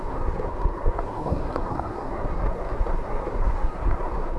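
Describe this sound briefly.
Riding noise from a Lectric e-bike under way: a steady rumble of wind over the microphone and tyres rolling on the road, with a thin steady whine above it.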